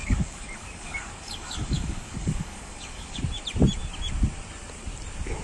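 Birds calling: bursts of short, high chirps over a low rumble, with several low thuds, the loudest at the very start and about three and a half seconds in.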